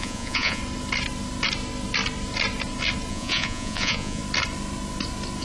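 Hand pepper mill grinding black peppercorns in short twists, about two strokes a second, stopping about four and a half seconds in.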